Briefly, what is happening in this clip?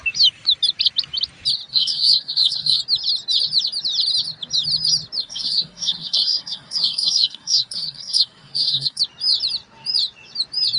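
A group of baby chicks peeping nonstop, a dense stream of rapid, high, falling cheeps.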